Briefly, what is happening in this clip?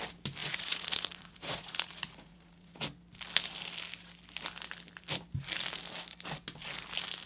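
Slushy bead slime being squeezed, stretched and pressed by hand: a crunchy, sizzly crackling, with sharp bubble pops here and there.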